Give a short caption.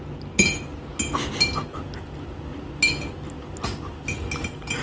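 A metal spoon clinking against the inside of a ceramic mug as a green parakeet sitting in the mug shifts it with its beak. There are about a dozen light, irregular clinks, some in quick clusters.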